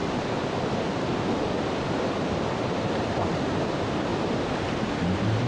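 Steady rushing of a nearby river. A low steady hum comes in near the end.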